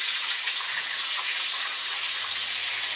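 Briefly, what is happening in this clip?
Marinated chicken pieces deep-frying in a pan of hot oil.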